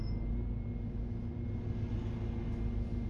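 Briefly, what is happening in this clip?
Scania N230UD OmniDekka double-decker bus's five-cylinder diesel engine under way, heard from the upper deck.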